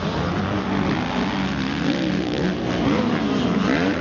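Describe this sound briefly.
Several motocross bike engines racing on the track, their pitch repeatedly rising and falling as the riders rev, shift and back off, with more than one bike audible at once.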